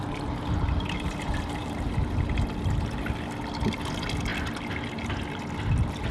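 Hot water poured steadily from a stainless steel pot onto a muslin bag of steeped specialty grains in a strainer, splashing and trickling as the grains are rinsed. A lawn mower runs steadily underneath.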